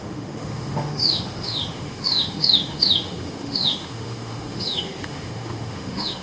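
A string of about eight short, high squeaks, each falling quickly in pitch and spaced irregularly, from an animal calling.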